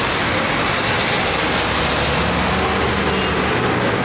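Steady low engine hum under a broad rush of noise; the hum grows stronger about one and a half seconds in.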